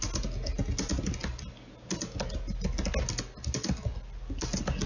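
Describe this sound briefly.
Typing on a computer keyboard.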